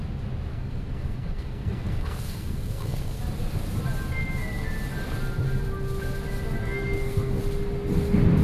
Xizhi District, New Taipei City - Train compartment
Train compartment, Outside the car is under thunderstorm